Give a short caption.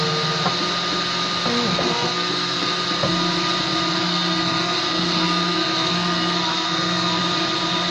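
Homemade DIY 3D printer printing.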